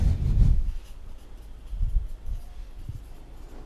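A pen writing, with short irregular strokes and pauses between them.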